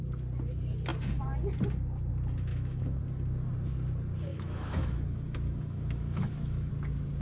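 A motor vehicle engine idling steadily, with a few scattered clicks and knocks as a dirt bike is pushed up a metal ramp into a pickup bed.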